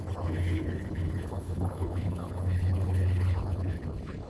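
Highway traffic passing alongside, a steady low rumble with road noise that fades about three and a half seconds in as a vehicle goes by.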